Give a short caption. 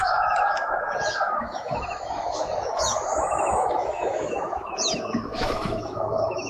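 Garden birds calling and chirping: many short, high chirps from several birds over a steady lower chatter.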